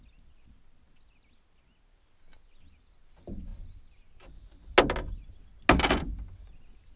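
Two loud, hollow knocks on an aluminum boat hull, about a second apart, with a lighter knock shortly before: the landing net being set down in the boat.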